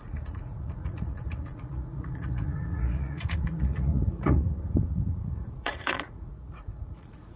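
Small, sharp clicks and taps of a metal screw and Allen key being handled as the MAP sensor's single retaining screw is taken out. A low steady hum lies under the first half.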